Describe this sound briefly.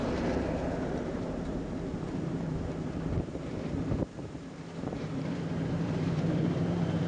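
Car driving over a snow-covered street, heard from inside: a steady engine and road hum.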